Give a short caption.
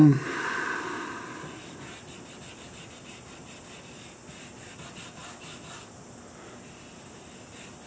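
Fingertip rubbing and pressing on drawing paper laid over an inked plexiglass plate, a faint, soft scratchy rubbing.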